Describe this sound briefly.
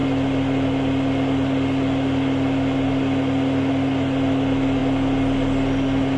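Steady machine hum: one strong pitched tone over a lower drone, unchanging throughout.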